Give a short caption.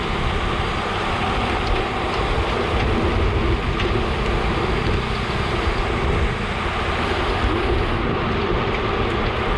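Wind rushing over the camera microphone and road-bike tyres humming on tarmac at about 40 km/h in a riding bunch.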